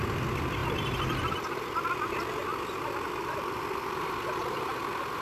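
Heavy farm diesel engine idling steadily. A deeper low rumble drops away about one and a half seconds in.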